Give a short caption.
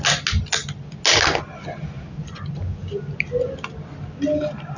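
Plastic candy wrappers crinkling and crackling in hand in irregular bursts, with scissors snipping a packet open. A steady faint low hum runs underneath.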